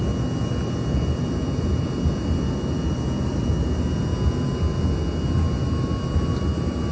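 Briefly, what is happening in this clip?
Embraer ERJ-145's two rear-mounted Rolls-Royce AE 3007 turbofans spooling up to takeoff thrust, heard from inside the cabin.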